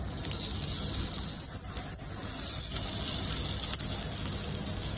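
Quinoa patties frying in shallow oil in a nonstick pan: a steady sizzle that grows a little louder about halfway through as more patties go into the oil.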